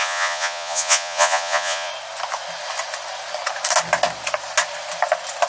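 Cardboard box being opened by hand: packing tape picked and pulled off and the flaps handled, a run of irregular sharp crackles and taps that is busiest about four seconds in.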